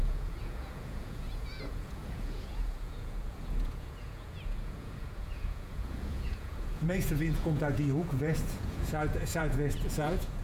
zie (en hoor) mij malen in dit stadsgebied
het suizen van de wieken : zie (en hoor) mij malen, zie mij pralen in dit stadsgebied ....
rustling sound of the turning wicks
9 July 2011, ~18:00